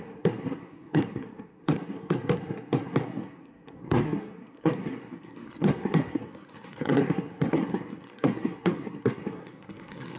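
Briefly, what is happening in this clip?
Fireworks display.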